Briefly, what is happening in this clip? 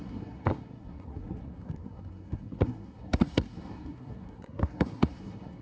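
Fireworks going off.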